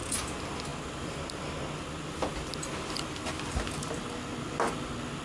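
Scattered light clicks and taps from movement inside a small travel-trailer interior, with one sharp knock about four and a half seconds in, over a steady faint hum.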